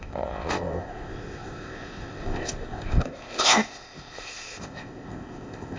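Inside a slow-moving van's cab: a low engine and road hum, with a power window motor running for about two seconds near the start, then a few sharp knocks and clunks about two and a half to three and a half seconds in, the last the loudest.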